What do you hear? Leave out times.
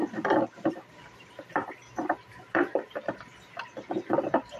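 Plastic Lego bricks clicking together and knocking on a wooden tabletop as they are handled and assembled: a string of separate sharp clicks.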